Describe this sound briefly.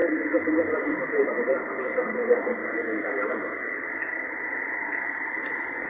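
A distant station's voice received on lower-sideband SSB in the 40-metre band, coming out of an Icom IC-775DSP's speaker: thin and narrow-band over steady band hiss.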